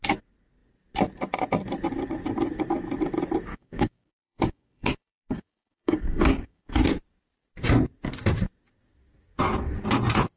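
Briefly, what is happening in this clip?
Hands handling PC parts: scattered sharp clicks and knocks of plastic and metal.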